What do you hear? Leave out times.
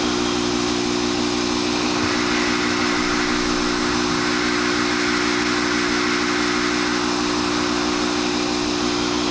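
Sparkfun hot air rework station blowing hot air steadily from its nozzle onto a connector's solder joints: an even hiss with a low, steady hum beneath it.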